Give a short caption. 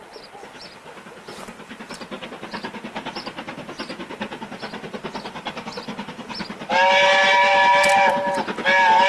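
Steam locomotive 70000 Britannia, a BR Standard two-cylinder Pacific, passing with its train.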